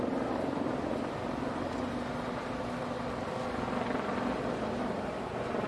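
Loud, steady mechanical drone of heavy engines, with a low hum that holds one pitch.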